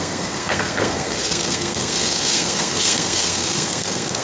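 Sliced onions, garlic and green chillies sizzling in oil in a nonstick frying pan as a wooden spatula stirs them: a steady high hiss, with a couple of faint clicks about a second in.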